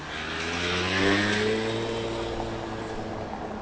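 A motor vehicle accelerating past: its engine pitch climbs over the first second or so and then holds steady, and the noise swells to its loudest about a second in before easing off. Two brief clicks come near the end.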